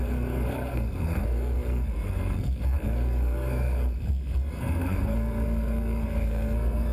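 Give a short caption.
Alfa Romeo Autodelta 2.5 V6 (Montreal-derived) of a vintage three-point racing hydroplane running at racing speed, loud, with a heavy low rumble of wind and water.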